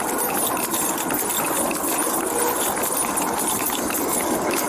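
Running footsteps on pavement with the gear and body camera jostling, a fast run of knocks and rattles over a steady rush of noise.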